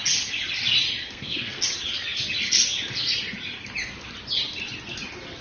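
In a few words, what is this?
duckling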